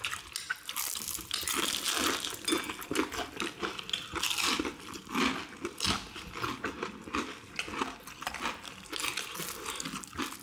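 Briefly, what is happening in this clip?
People biting into and chewing crispy deep-fried chicken in a perilla-leaf batter. Dense, irregular crunching and crackling of the fried crust goes on throughout.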